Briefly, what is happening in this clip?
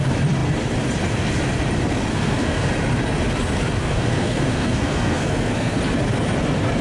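Empty coal hopper cars of a freight train rolling past, a steady rumble and clatter of steel wheels on the rails.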